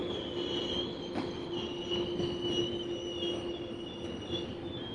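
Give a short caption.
GO Transit bilevel commuter train running past, its steel wheels squealing on the rails in high, slightly wavering tones over the rumble of the cars.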